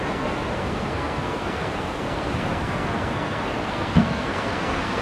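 Steady rush of water from river rapids, with one brief low thump about four seconds in.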